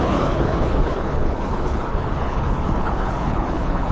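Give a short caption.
Wind rumble on the microphone and highway traffic noise.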